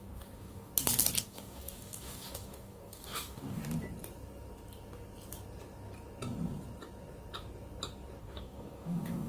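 Close-up eating sounds. A kerupuk cracker is bitten with one sharp crunch about half a second in, then chewed, with a few small crunches and clicks and some short, low mouth sounds between them.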